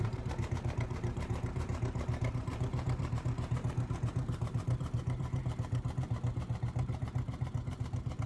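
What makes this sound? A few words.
tractor engine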